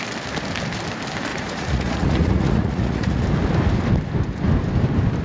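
Wind buffeting the microphone outdoors: a low rumbling noise that grows louder about one and a half seconds in, with one sharp click near the middle.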